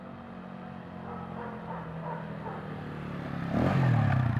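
Small motorcycle engine approaching at low speed and passing close by, getting louder until it goes past near the end, its pitch dropping as it passes.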